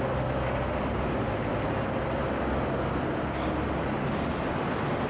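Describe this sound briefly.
Tatra tram rolling slowly toward the listener over worn track.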